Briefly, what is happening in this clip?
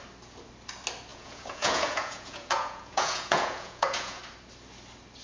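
Knife cutting raw meat on a cutting board: a string of knocks and short scraping strokes.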